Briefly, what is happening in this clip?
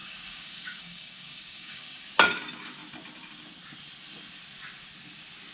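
Thin milk pancake batter sizzling as it hits a hot frying pan oiled with sunflower oil, a steady hiss that sets in at once and slowly dies down as the batter spreads.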